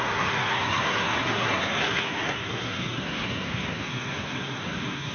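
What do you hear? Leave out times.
Diesel box truck driving past close by.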